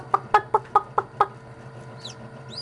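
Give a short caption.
Chicken chicks peeping inside an incubator.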